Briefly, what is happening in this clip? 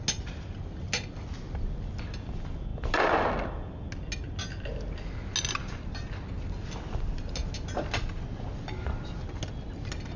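Spoons and cutlery clinking and tapping against plates and serving bowls at a dinner table, in scattered light clicks.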